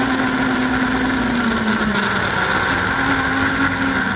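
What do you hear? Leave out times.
Eachine Wizard X220 quadcopter's brushless motors and propellers, heard from a camera mounted on the quad.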